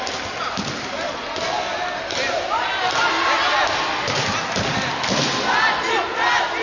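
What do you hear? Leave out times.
People's voices calling out in a large sports hall, with scattered thumps and foot sounds on the competition mat.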